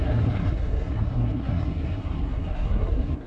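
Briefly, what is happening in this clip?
Scott Spark full-suspension mountain bike rolling down a dirt singletrack: tyres crunching on dirt, with the bike clattering and rattling over bumps.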